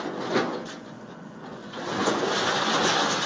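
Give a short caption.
Hydraulic scrap shear working a pile of scrap steel.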